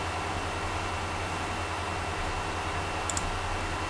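Steady low electrical hum with a brief double click of a computer mouse about three seconds in.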